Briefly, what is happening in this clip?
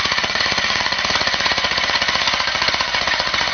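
3D-printed compressed-air engine running on 60 psi air: a fast, steady chatter of hissing exhaust puffs from its valve.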